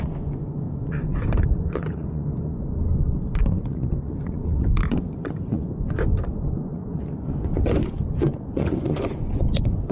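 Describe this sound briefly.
Clicks, rattles and scrapes of a clear plastic tackle box being handled, bucktail jigs and hooks knocking against its compartments, in scattered clusters over steady low background noise.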